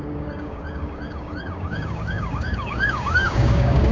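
Emergency-vehicle siren in a fast rising-and-falling yelp, about three cycles a second, growing louder and then breaking off near the end, over a low rumble of traffic.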